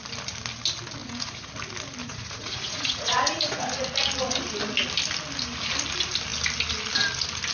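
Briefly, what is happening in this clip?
Egg-dipped, filled gabin cracker pieces deep-frying in hot oil in an aluminium wok: a steady sizzle with many sharp little crackles and pops.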